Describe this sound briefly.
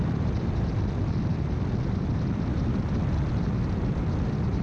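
Single-engine biplane's propeller engine running steadily in level flight, heard from outside on the fuselage with heavy wind rush over the microphone. The sound is loud and unchanging throughout.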